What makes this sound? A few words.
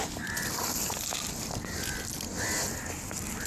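bird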